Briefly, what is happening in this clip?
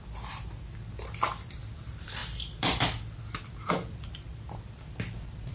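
Slime being worked by hand.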